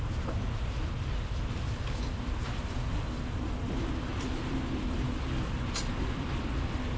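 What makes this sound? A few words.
rolling wheels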